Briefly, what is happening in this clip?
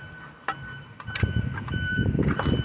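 Footsteps crunching on ash, sawdust and burnt debris as the faller walks up close.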